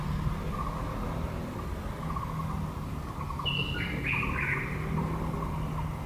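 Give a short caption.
Birds calling.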